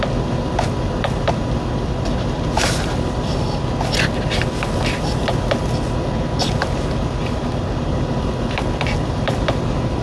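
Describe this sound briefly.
Steering-wheel menu buttons of a 2022 Honda Passport TrailSport clicking as they are pressed, in single clicks and quick runs of several, scattered throughout over a faint steady hum.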